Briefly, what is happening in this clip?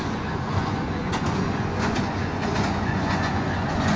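Children's ride-on train running with a steady rumble.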